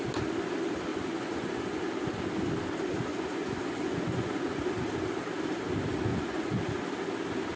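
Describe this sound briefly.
Steady low-pitched background hum and hiss.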